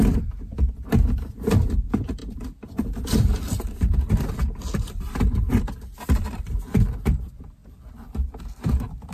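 BMW E36 plastic instrument cluster being worked by hand out of its dashboard opening: irregular clicks, knocks and scraping of plastic against the dash and steering wheel.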